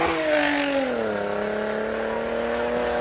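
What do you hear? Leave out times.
Car engine revving hard as the car launches from a standstill with wheelspin, in a drag-race pull.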